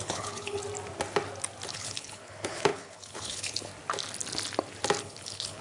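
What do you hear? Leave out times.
Fingers mixing rice with masoor dal on a metal plate: soft wet squishing with scattered light clicks.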